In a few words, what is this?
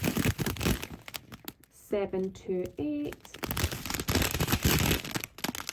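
plastic bag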